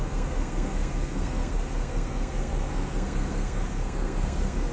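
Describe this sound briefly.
Dennis Dart single-deck bus's diesel engine idling steadily with the bus at a standstill, heard from inside the passenger saloon.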